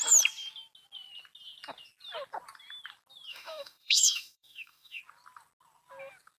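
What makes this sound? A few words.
chickens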